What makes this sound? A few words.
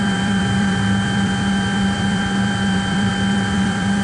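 airliner cabin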